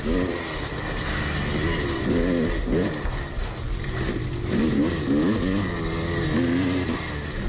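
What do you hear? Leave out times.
Yamaha YZ250 two-stroke dirt bike engine, heard from the bike itself, revving up and down continuously as the throttle is worked over rough ground.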